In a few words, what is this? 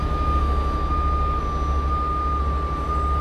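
tow truck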